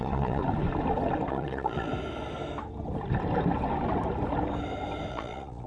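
Underwater water noise from a diver's breathing: bubbling and rushing that swells and dips about every three seconds.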